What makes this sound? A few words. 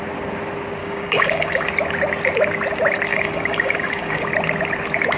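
gas bubbles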